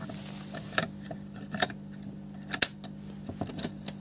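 A plastic audio cassette clicking and knocking against the metal frame of an old car cassette deck mechanism as it is pushed in and seated: about five sharp clicks, over a steady low hum.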